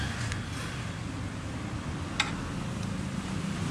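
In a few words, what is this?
vehicle engine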